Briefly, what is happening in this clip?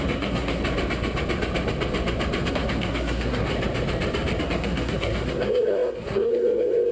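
Steam traction engine working under load pulling a gang plow, a steady, dense mechanical running noise.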